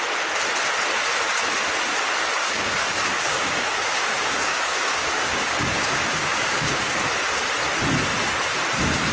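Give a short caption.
Steady rain falling on leaves and grass, an even hiss throughout.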